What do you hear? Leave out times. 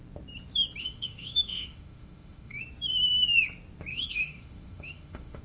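Marker squeaking on the glass of a lightboard as a shape is drawn.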